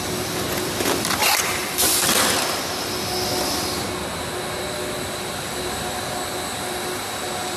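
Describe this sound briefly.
Plastic sheet extrusion line running with a steady hum.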